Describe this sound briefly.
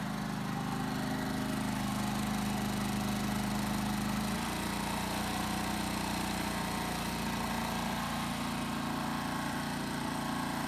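Generac GP3500 inverter generator engine running steadily under load.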